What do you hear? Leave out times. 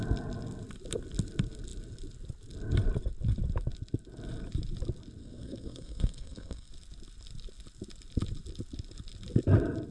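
Muffled underwater sound picked up through a camera's waterproof housing: a constant low rumbling and knocking as a speared fish is held and knifed, with a few short droning tones here and there.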